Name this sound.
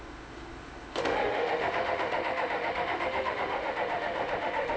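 diesel engine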